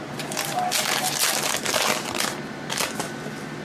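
Glossy Optic basketball trading cards being handled and flipped through by hand: a run of soft crinkling and sliding rustles for a couple of seconds, then one more brief rustle near the end.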